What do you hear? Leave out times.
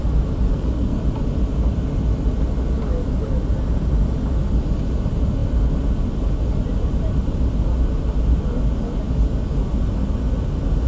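Cabin noise of a Boeing 737-800 descending on approach: a steady low rumble of its engines and the airflow around the fuselage, heard from inside the cabin.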